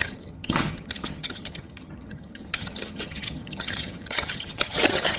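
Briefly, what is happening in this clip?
Plastic courier mailer and bubble wrap crinkling and rustling in hands as a parcel is unwrapped.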